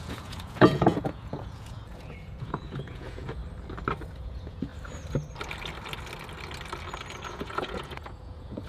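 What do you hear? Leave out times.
Water running from the tap of a collapsible plastic water container into a plastic washing bowl, in two spells, mixed with clicks and knocks from handling the plastic container and bowl.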